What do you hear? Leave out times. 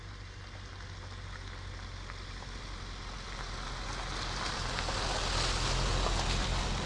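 Pickup truck driving down a wet gravel driveway and passing close by: a steady low engine hum.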